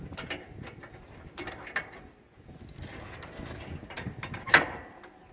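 Trailer safety chains and steel hitch hardware clinking and rattling as a trailer is hitched to a truck's ball hitch, with a sharp metal clack about four and a half seconds in.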